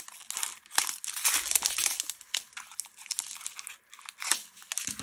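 Small plastic bags of diamond painting drills crinkling and rustling as they are handled and opened, with many small, irregular crackles.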